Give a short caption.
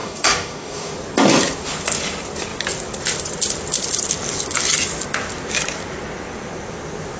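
Wire whisk stirring a thin powdered-sugar glaze in a plastic mixing bowl: a quick scratchy scraping with light clicks.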